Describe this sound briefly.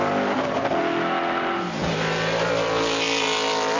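Lola T70 Mk3B race cars' 5-litre Chevrolet V8 engines at racing speed, loud and unsilenced. The engine note rises and falls again and again as the cars accelerate, lift off and go through the corners.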